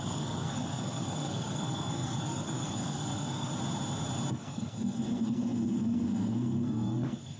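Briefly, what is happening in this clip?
F-18's twin jet engines running at high power in the cockpit, with a steady high whine over the noise.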